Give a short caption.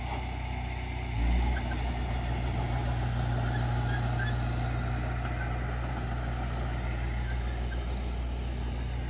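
Heavy earthmoving machine's diesel engine running steadily with a deep, even drone.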